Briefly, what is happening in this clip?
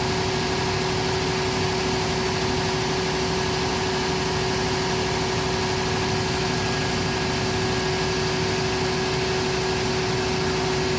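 Cummins diesel engine of a 750 kVA generator set running at steady speed, a loud constant drone with a steady hum held over it.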